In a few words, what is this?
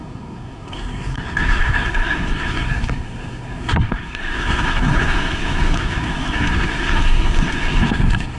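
mountain bike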